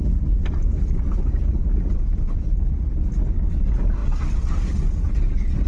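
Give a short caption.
Moving car's road and engine noise, a steady low rumble heard from inside the car.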